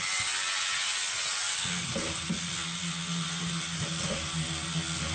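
Small battery-powered scrub brush buzzing as it scrubs a wet faucet base, over a steady hiss of bristles and water. The motor hum is faint at first and runs steadily from about two seconds in.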